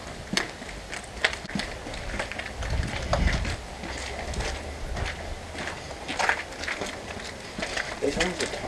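Irregular footsteps on a debris-strewn concrete balcony walkway, with a brief low rumble about two and a half to three and a half seconds in.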